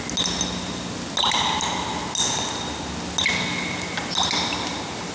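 Slow dripping: a small cluster of sharp plinks about once a second, each ringing briefly, over a faint steady low hum.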